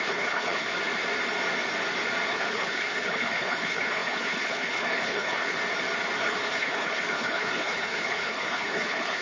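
Steady mechanical whirring hum with hiss, unchanging throughout, from a motorized display turntable slowly rotating a figure on its base.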